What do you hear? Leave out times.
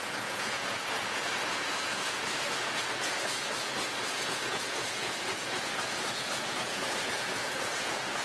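Loaded coal cars of a freight train rolling past, a steady noise of steel wheels on the rails.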